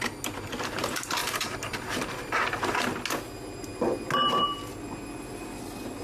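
Eggs lifted out of a clear plastic egg carton and set into a ceramic bowl: a run of plastic crackles, clicks and light knocks, with a short ring from the bowl about four seconds in. After that only a steady low hum remains.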